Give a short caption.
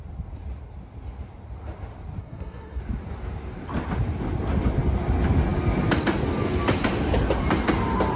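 Tokyu Setagaya Line 300-series two-car tram passing close by: its running rumble builds.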